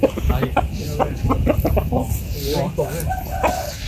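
Chickens clucking: a run of short, repeated calls.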